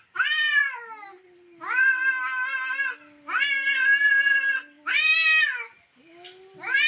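Two domestic cats caterwauling at each other in a hostile standoff. One gives about six drawn-out, rising-and-falling yowls, each around a second long, while the other holds a long, low yowl underneath that breaks off once near the middle and starts again.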